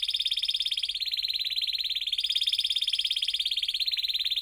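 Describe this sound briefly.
Domestic canary singing one long, unbroken rapid trill.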